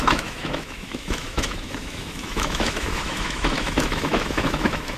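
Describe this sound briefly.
Mountain bike descending a rooty singletrack: a steady rumble of tyres on dirt, broken by frequent sharp rattles and knocks from the bike over roots.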